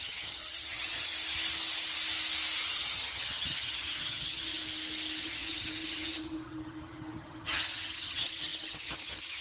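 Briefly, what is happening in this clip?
Steam cleaner's handheld nozzle jetting steam onto a car floor mat.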